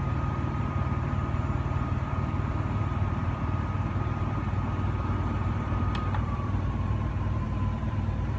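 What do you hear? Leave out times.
Air purifier fan running with a steady deep hum and a thin whine.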